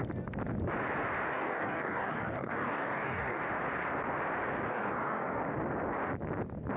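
Strong wind buffeting the camera's microphone: a loud, steady rumbling roar that eases briefly near the start and again near the end.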